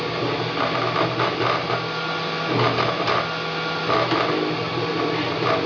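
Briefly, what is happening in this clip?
Wanhao Duplicator 3 desktop 3D printer at work. Its stepper motors whine in quickly shifting tones as the print head moves, with occasional short clicks, over a steady low hum.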